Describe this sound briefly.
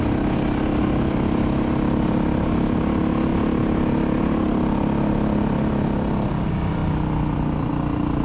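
KTM motorcycle engine running while riding, its pitch rising and falling with the throttle, with brief drops in pitch a few times.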